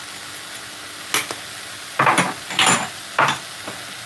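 Small plastic spice jar of dried chili shaken over a cooking pot: a sharp click, then a couple of short rattling shakes, and another click near the end.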